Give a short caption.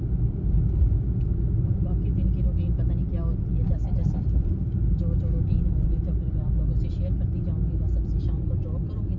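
Car cabin noise while driving on a wet road: a steady low rumble of engine and tyres, with faint scattered ticks above it.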